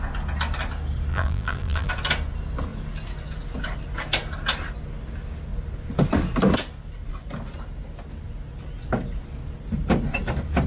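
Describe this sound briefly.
Trailer safety chains and hitch hardware clinking and clicking as they are hooked to a pickup's receiver hitch.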